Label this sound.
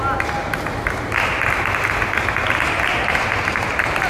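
table tennis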